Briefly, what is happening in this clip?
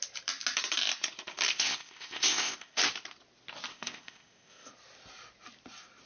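Thin clear plastic wrap on an Apple USB SuperDrive crinkling and tearing as it is handled and pulled off.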